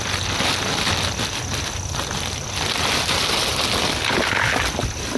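Light rustling and scratching of hands handling a plastic plant pot and potting soil, with a louder cluster of scrapes about four and a half seconds in.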